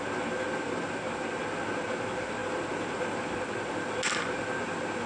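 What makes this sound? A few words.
background drone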